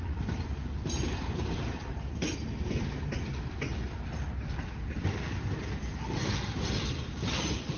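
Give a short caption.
Double-stack intermodal well cars of a freight train rolling past close by: a steady rumble of steel wheels on the rails with repeated clacks.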